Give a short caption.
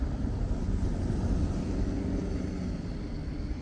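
Traffic on a rain-wet city street: a car's engine and tyre hiss rise and fade over a steady low rumble.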